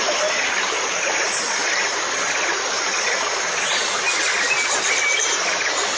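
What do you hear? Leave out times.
Steady running, trickling water.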